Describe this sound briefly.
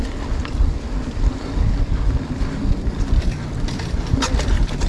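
Mountain bike riding fast down a dirt trail: wind rushing over the microphone, tyres rumbling, and sharp knocks and rattles from the bike over bumps.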